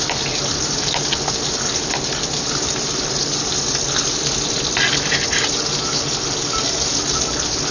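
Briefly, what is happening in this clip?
Chef's knife slicing a cucumber on a wooden cutting board.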